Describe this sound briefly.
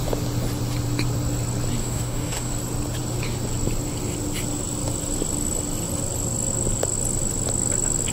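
Backyard ambience: a steady high-pitched whine over a steady low hum.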